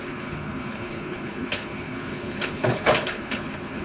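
Low steady room hum with a few faint clicks and soft handling knocks and rustles, a little louder about three seconds in, as a staple gun is picked up and set against the chair's wooden frame.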